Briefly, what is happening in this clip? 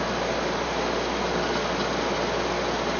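Fedders-built Maytag 8,000 BTU window air conditioner running steadily with its compressor and fan on: an even rush of fan air over a constant hum. The unit is cooling well, putting out air around 38 degrees.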